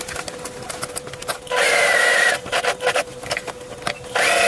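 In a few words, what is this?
sewing machine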